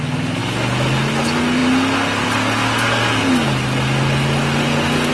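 Ford F-150 SVT Raptor's 6.2-litre V8 accelerating hard on dirt. The engine note climbs for about three and a half seconds, drops sharply at a gear upshift, then holds nearly steady, over the rushing noise of tyres on loose ground.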